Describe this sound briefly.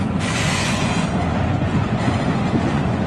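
Double-stack intermodal freight train rolling past, its steel wheels on the rails making a steady rolling noise.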